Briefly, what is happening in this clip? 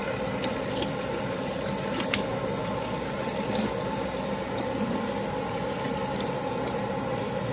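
Tap water running steadily and splashing onto wet hair as fingers work conditioner out of it, with a few faint clicks.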